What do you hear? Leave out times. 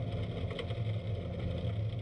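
Ship loader pouring coal into a ship's cargo hold: a loud, steady machinery hum with the rushing of falling coal.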